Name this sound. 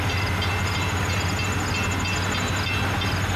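locomotive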